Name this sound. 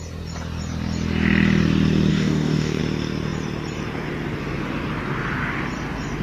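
engine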